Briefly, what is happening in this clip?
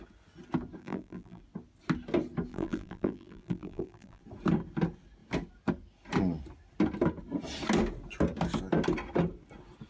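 A MacBook laptop knocking and scraping against the metal walls of a small in-room safe as hands push and work it to free it, an irregular run of clunks and taps.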